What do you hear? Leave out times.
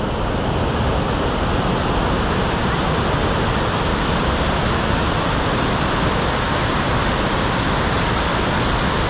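Waterfall in heavy monsoon flow: a loud, steady rush of falling water.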